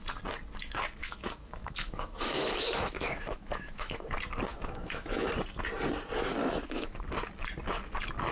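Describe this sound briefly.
Biting into and chewing a whole large prawn in chili sauce, shell and all, with crunching in dense, irregular runs throughout.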